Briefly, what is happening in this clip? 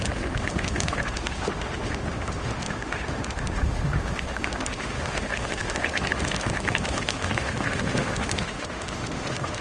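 Steady rush of moving water.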